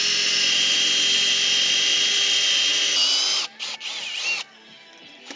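Power drill spinning a hole saw down into a pressure-treated wood board: a steady motor whine that rises slightly in pitch, then stops about three and a half seconds in. The cut stops where the hole saw is too shallow to go all the way through the board. A few faint short noises follow.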